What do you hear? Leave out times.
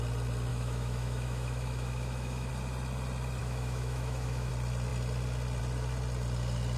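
Kubota MU4501 tractor's four-cylinder diesel engine running steadily under load while it pulls a rotavator through a flooded paddy, puddling the soil.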